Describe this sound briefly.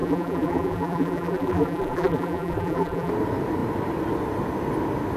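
Steady cabin noise of a Boeing 737 MAX 8 in flight on approach, heard from a window seat beside the CFM LEAP-1B engine: a continuous rush of airflow and engine noise with a low steady hum.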